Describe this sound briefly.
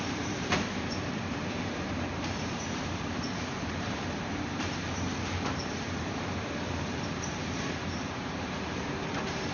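Book-sewing machines running: a steady mechanical din with a constant hum underneath.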